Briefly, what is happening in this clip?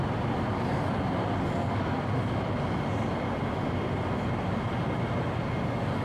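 Singapore MRT train running behind the platform screen doors.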